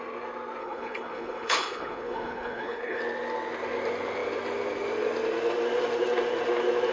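Electric stand mixer running on low speed, its flat beater turning cake batter with flour and soaked fruit in a stainless steel bowl: a steady motor hum. A sharp click comes about one and a half seconds in, and the motor's pitch rises slightly about halfway through.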